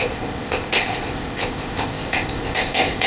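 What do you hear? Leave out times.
Small clicks and taps of the UV sterilizer's gland nut and metal chamber being handled: scattered light ticks.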